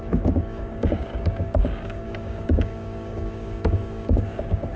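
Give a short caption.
Computer keyboard keystrokes, irregular single taps and short runs as numbers and formulas are typed into spreadsheet cells, over a steady electrical hum.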